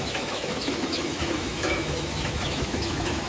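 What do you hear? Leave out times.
Automatic hinge assembly machine running: a steady hiss of compressed air with many quick clicks and clatter from its pneumatic cylinders and metal parts.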